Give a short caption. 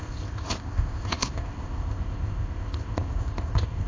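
Scattered small clicks and rattles of a plastic wiring connector and its harness being tugged and worked on a blower motor resistor, the connector refusing to come off; the mechanic suspects burnt terminals. A steady low hum runs underneath.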